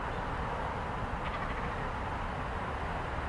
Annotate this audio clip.
Soundscapes > Urban
Just a causal evening recording